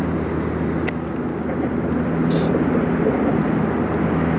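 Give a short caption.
Steady low drone of the lake freighter Algoma Strongfield's diesel engines as the ship passes close by, several hum tones held level, over a rushing hiss that swells a few times.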